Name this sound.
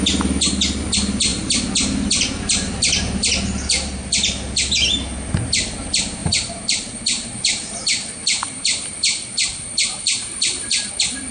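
bird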